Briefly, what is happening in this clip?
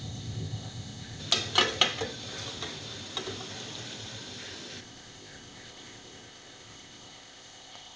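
Metal slotted spatula stirring carrots into a thick tomato masala in a stainless-steel pot, clinking and scraping against the pot now and then, over a steady low sizzle.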